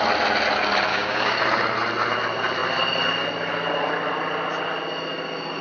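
An F-16 fighter's jet engine running at taxi power: a steady high whine over a broad rushing noise that eases a little in level over the few seconds.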